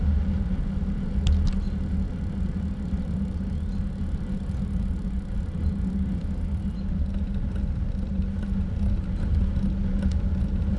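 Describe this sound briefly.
Steady low rumble of wind and road vibration on a bicycle-mounted GoPro while riding along a paved trail, with a couple of faint clicks.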